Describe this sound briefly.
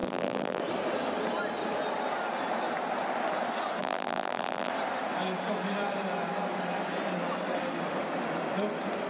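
Football stadium crowd chanting and singing, a continuous loud mass of many voices.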